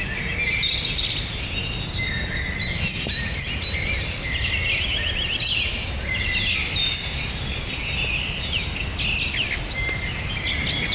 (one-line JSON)
{"title": "Unnamed Road, Taunusstein, Deutschland - Märzcamp 2019", "date": "2019-03-24 05:42:00", "description": "Frühmorgendliche Vogelstimmen in der Nähes der Quelle der Walluf", "latitude": "50.10", "longitude": "8.12", "altitude": "450", "timezone": "Europe/Berlin"}